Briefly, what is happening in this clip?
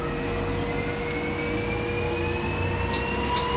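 Drilling rig machinery heard from inside the control cabin.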